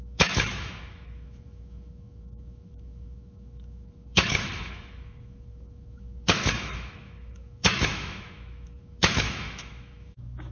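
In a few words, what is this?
nail gun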